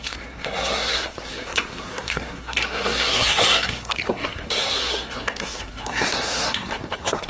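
Close-up eating sounds: chewing and lip smacks, with many short, wet clicks, and fingers squishing rice and mutton curry together on a steel plate.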